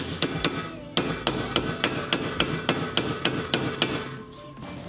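Hammer striking a new front wheel bearing hub to seat it onto the strut spindle. A rapid run of sharp metallic taps, several a second, pauses briefly about a second in and stops about four seconds in.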